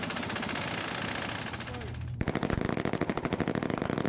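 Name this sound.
machine gun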